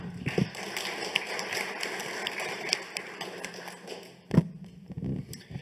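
Handling noise from a microphone being passed from one speaker to the next: rustling and scraping with small taps, then a sharp knock about four and a half seconds in.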